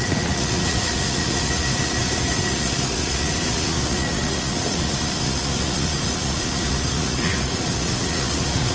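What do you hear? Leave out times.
Rooftop HVAC machinery running: a steady low mechanical hum with a few faint, unchanging tones above it.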